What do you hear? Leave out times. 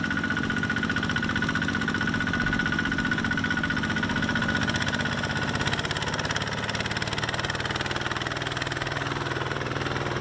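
Tractor's diesel engine running steadily, with a knocking clatter.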